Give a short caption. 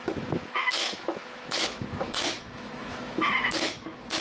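Nail gun firing nails into the pine boards of a drawer box.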